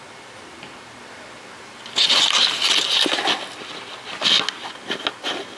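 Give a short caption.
Camera handling noise in a small room.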